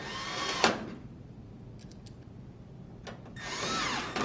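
Cordless drill driver with a 1/4-inch bit driving screws into a dryer's metal backsplash panel. It runs twice, about a second each time, near the start and again near the end, and its motor whine rises and falls with each screw.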